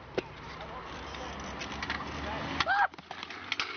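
Scooter and BMX wheels rolling on skatepark concrete, growing louder, then a collision about three seconds in: sharp impacts with a short cry, followed by the scooter and bike clattering onto the concrete.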